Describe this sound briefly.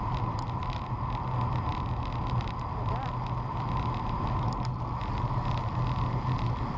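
Steady rush of wind and road noise on a bicycle-mounted action camera's microphone while riding at about 30 km/h.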